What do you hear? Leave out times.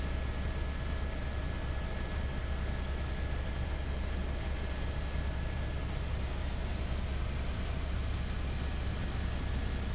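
Helicopter in flight heard from inside the cabin: a loud, steady drone.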